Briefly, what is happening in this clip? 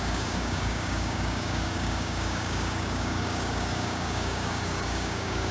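Farm machinery engines running steadily: the small gas engine on an inline bale wrapper and a tracked skid-steer loader handling round bales.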